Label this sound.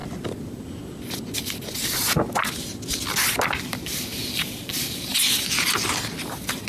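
paper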